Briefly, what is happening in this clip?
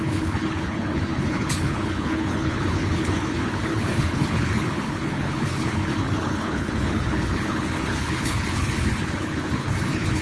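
Freight train of tank cars rolling past, a steady rumble of steel wheels on the rails with scattered sharp clicks as the wheels cross rail joints.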